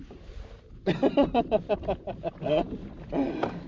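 A man's voice talking, starting about a second in and running until just before the end, after a brief lull with only low background noise.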